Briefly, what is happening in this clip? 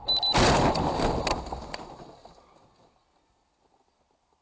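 Car cabin noise of driving at speed.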